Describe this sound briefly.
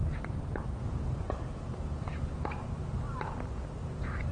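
A long pickleball rally.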